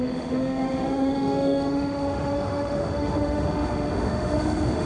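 Electric low-floor tram passing close by: its traction motors whine and slowly rise in pitch as it speeds up, over a steady rumble of wheels on the rails.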